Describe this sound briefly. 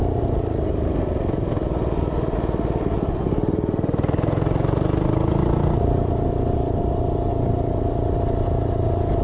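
FRP mini bike's 99cc four-stroke OHV single-cylinder engine running while being ridden.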